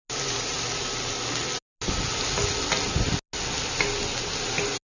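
Sliced onions sizzling in hot oil in a stainless steel wok while being stirred and tossed with wooden spatulas, the onions being sautéed soft. The sound cuts out completely for a moment about every second and a half.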